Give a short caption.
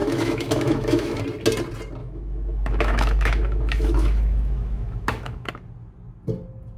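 Green mussels being swished and rubbed by hand in a basin of water.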